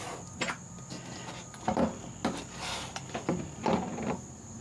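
Kitchen handling sounds: a handful of separate knocks and clicks, the loudest about two seconds in.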